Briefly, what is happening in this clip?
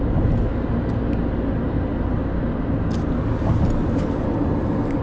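Steady road and engine noise heard inside a car cruising on a highway, a low even rumble.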